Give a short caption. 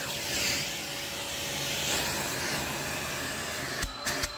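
Electrolux canister vacuum running with air rushing steadily through the hose and crevice tool, over a faint steady whine.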